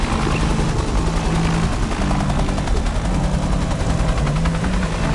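Several helicopters flying past, their rotors making a fast, steady chop.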